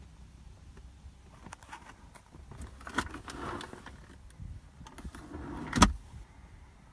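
Clicks and rattles of a Jaguar XJ8's centre-console fittings being handled, with the cupholder and armrest lid worked by hand. The loudest is a single sharp click-thump a little after five and a half seconds in, as the armrest lid's latch is pressed.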